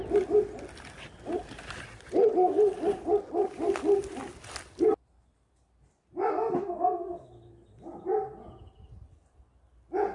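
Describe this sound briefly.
A dog barking in several runs of quick barks, with pauses between the runs.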